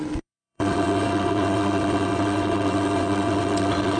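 Steady electrical hum made of several fixed tones, cut by a moment of dead silence about half a second in.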